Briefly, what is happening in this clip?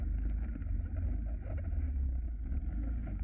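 ATV engine running steadily at trail-riding speed, heard on board the quad as a loud, even low drone.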